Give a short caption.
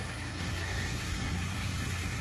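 Massey Ferguson tractor's diesel engine running steadily while pulling a trailer loaded with manure.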